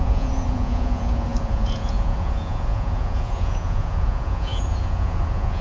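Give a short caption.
Outdoor background: a steady low rumble with a faint engine hum from traffic on the nearby road, and a few faint high chirps.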